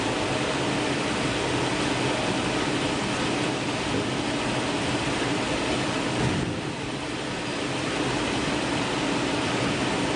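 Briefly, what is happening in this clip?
Industrial tissue paper rewinding line running.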